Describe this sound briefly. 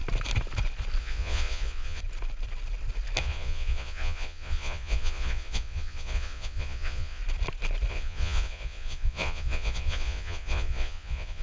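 Enduro mountain bike descending a rough dirt and rock trail: tyres running over the ground, with a constant clatter of sharp knocks and rattles from the bike over bumps, and heavy wind rumble on the microphone.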